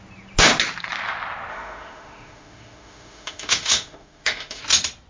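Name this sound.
rifle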